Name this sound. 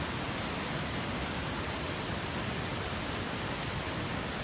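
waterfall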